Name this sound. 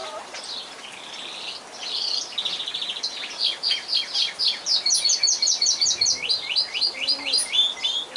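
finch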